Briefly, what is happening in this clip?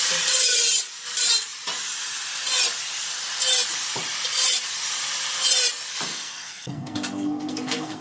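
Handheld electric tile cutter with a diamond blade cutting through a ceramic floor tile: the motor whines under load with a gritty cutting noise in several long passes.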